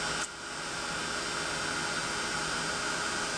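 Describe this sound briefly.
Embossing heat tool blowing a steady hot-air rush, melting Distress embossing powder on card stock.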